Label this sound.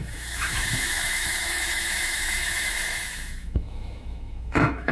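running water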